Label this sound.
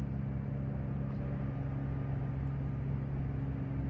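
machinery hum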